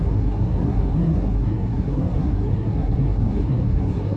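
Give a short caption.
Cabin sound of a DART 8520 class electric multiple-unit train running: a steady rumble of wheels on the rails under a steady hum.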